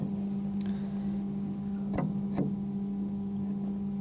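Steady electrical hum with a row of higher overtones, with two light clicks about two seconds in, half a second apart.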